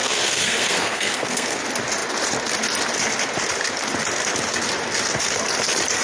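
Dogs' paws crunching and scraping across a crust of ice and frozen slush, an uneven run of crackly steps.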